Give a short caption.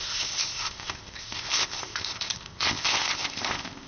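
Paper rustling and crinkling as a paper tag is slid into a glassine-bag pocket and the journal's thick paper pages are turned and pressed flat.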